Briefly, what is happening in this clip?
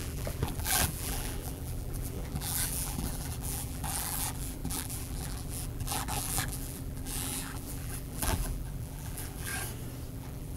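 Handwriting on paper.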